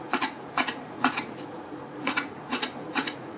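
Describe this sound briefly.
Chinese cleaver slicing raw beef on a wooden cutting board.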